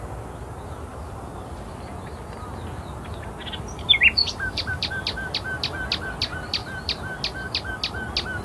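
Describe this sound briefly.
Small songbirds singing: scattered high chirps and a short buzzy trill.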